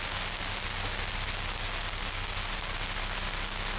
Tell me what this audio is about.
Soundscapes > Nature
24h ambiance pt-08 - 2025 04 16 12h00 - 15H00 Gergueil Greenhouse
Subject : One part out of ten of a 24h MS recording of Gergueil country side. Recorded inside a Greenhouse. Date YMD : Project starting at 20h20 on the 2025 04 15, finishing at 20h37 on the 2025 04 16. Location : Gergueil 21410, Côte-d'Or, Bourgogne-Franche-Comté. Hardware : Zoom H2n MS, Smallrig Magic-arm. At about 1m60 high. Weather : Rainy, mostly all night and day long. Processing : Trimmed added 5.1db in audacity, decoded MS by duplicating side channel and inverting the phase on right side. (No volume adjustment other than the global 5.1db).
2025, 21410, April, Bourgogne-Franche-Comte, Cote-dor, country-side, early-afternoon, field-recording, France, Gergueil, green-house, H2N, mid-day, Mid-side, MS, plastic, rain, raining, rain-shower, Rural, shower, spring, weather, windless, Zoom-H2N